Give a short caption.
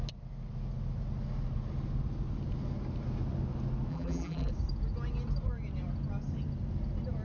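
Steady engine and road drone inside an old car's cabin on the highway.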